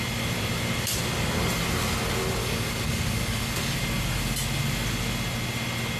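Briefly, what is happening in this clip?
Steady low machine hum with a thin high whine, typical of kitchen refrigeration or air conditioning.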